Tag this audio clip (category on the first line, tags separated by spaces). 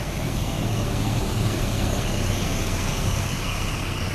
Sound effects > Vehicles
transportation vehicle